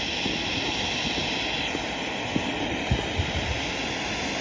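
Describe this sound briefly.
Firework fountain spraying sparks with a steady jet-like hiss.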